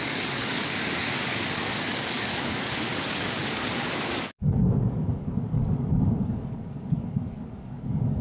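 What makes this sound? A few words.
water, thunder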